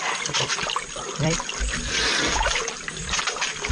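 Shallow rocky stream water trickling and splashing as people wade through it in slippers. There is a sharp knock about half a second in, a brief voice sound about one and a half seconds in, and a few more knocks near the end.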